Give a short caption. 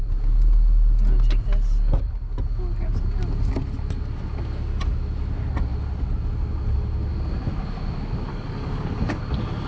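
Tow truck engine running with a steady low rumble, heard from inside the cab, with a thin steady high tone over it and scattered clicks and knocks.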